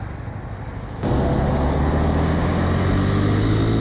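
Low idling-engine rumble and passing traffic, then, a little under one and a half seconds in, a sudden cut to the louder onboard sound of a Honda Twister's single-cylinder engine under way on the highway, with a rush of wind noise. Near the end the engine note rises as the bike accelerates.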